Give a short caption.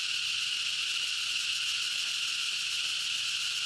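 Dense, steady insect chorus: a constant high-pitched drone that never pauses or changes.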